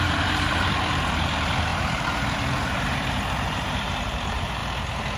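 John Deere utility tractor with a front loader, its diesel engine running steadily as it drives slowly across a grass field.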